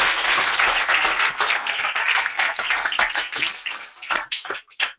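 Audience applauding, dense at first, then thinning to a few scattered claps that die out about five seconds in.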